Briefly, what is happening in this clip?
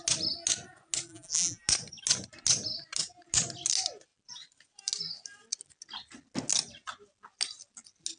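Knife cutting into the wooden splint screwed onto a cow's hoof.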